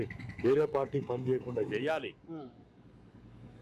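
A man talking in Telugu, breaking off into a short pause about two and a half seconds in.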